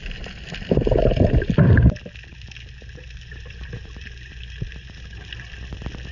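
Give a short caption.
Underwater ambience picked up by a camera below the surface: muffled water movement with gurgling and many scattered small clicks, over a steady low rumble.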